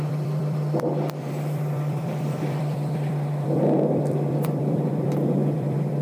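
Thunder rumbling from an approaching storm, swelling about three and a half seconds in, over a steady low hum, with a few sharp clicks.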